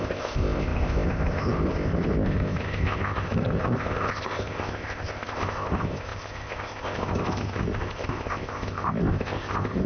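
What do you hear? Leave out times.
Wind rushing over the microphone at speed, mixed with the rumble and rattle of an Ibis Mojo HD4 full-suspension mountain bike running down a rough dirt and gravel trail, with scattered sharp knocks from the bike hitting stones.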